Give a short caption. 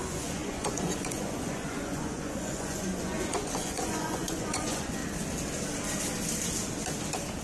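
Restaurant dining-room noise: a steady background murmur with about a dozen sharp clinks and clicks of crockery and cutlery scattered through it.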